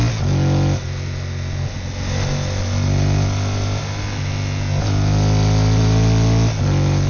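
Honda VTR1000F Firestorm's 996 cc 90-degree V-twin through a Staintune exhaust, pulling hard through bends with the pitch climbing under throttle. The throttle closes and the note drops about a second in, then it pulls again and backs off once more near the end.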